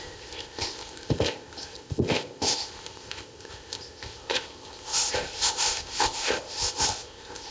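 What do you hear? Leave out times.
Gloved hands kneading chapati dough in a stainless steel bowl: irregular soft thumps, squishes and rubbing as the dough is pressed and folded against the bowl.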